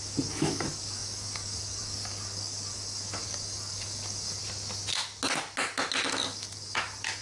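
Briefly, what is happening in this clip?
Plastic and wooden pieces of a children's toy tool set clattering and clicking as they are handled and set down.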